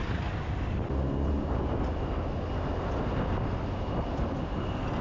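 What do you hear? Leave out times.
Wind buffeting the microphone and tyre and road noise from a bicycle being ridden through city streets, a steady loud rush.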